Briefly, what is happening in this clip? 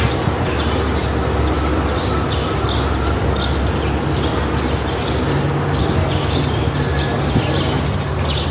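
Birds chirping in the background, many short high chirps over and over, over a steady low background noise.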